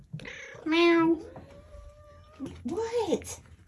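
Cats meowing close by: a short, steady meow about a second in, then a meow that rises and falls near three seconds in.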